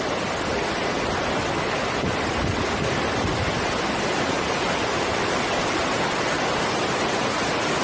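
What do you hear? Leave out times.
Water of the Petitcodiac River tidal bore rushing and churning, a steady wash of noise that grows gradually louder as the bore comes in.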